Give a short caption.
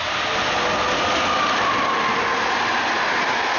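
Electric locomotive with a long passenger train passing at speed.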